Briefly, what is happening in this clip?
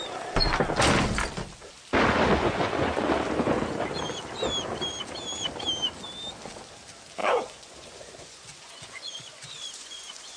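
Rainstorm with thunder.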